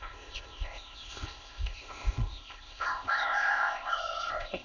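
A flock of Aseel-cross chickens calling, with a cockerel crowing for about a second some three seconds in, followed by a shorter call and faint chirps around it. There is also a dull bump about two seconds in.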